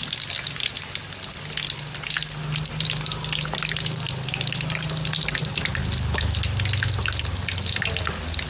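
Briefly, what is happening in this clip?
Chicken feet deep-frying in a wok of hot oil: dense, steady crackling and popping of bubbling oil.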